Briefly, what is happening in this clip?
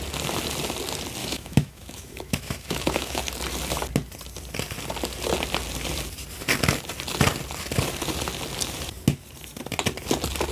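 Blocks of gym chalk being crushed and snapped by hand: dry crunching and crumbling with sharp snaps, broken by a few brief lulls.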